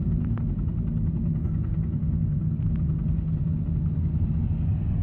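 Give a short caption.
Steady low rumble heard from inside a car: the car's running engine and road noise mixed with a military helicopter flying low overhead.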